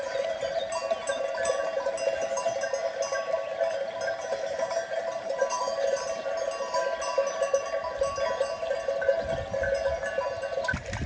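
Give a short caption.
Many livestock bells clinking and ringing at once, continuously, as a flock moves about.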